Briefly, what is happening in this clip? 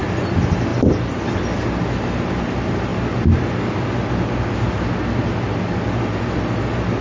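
Several dull knocks of a spool of sinew bumping and being set down on a tabletop while a shirt is tied.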